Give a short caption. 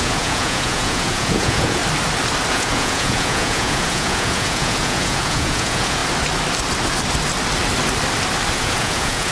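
Heavy thunderstorm rain and wind pouring down in a steady, dense hiss.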